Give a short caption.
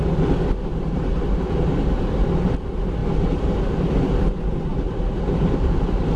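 Empty oil tank cars of a freight train rolling past, a steady rumble and rattle of steel wheels on the rails.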